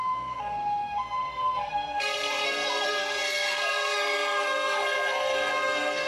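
Fire engine's siren. It sounds a two-tone hi-lo pattern, then about two seconds in switches abruptly to a fast up-and-down wail, as the truck sets off on an emergency run.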